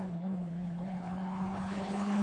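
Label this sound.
race car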